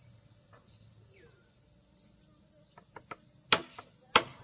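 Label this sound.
wood chopping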